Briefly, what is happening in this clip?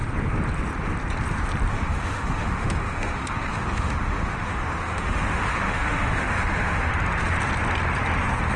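Wind rushing over the microphone of a bicycle-mounted camera and tyres rolling over a dirt path, with a few small clicks from bumps along the way.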